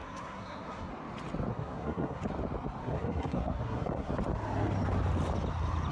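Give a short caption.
Road traffic on a street alongside.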